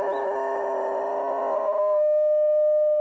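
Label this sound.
dog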